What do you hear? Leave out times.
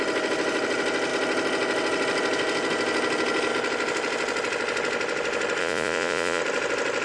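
Small DC electric motor and its drive running steadily, spinning the flywheel of a scale model engine: an even whirring buzz with a fast, regular pulse.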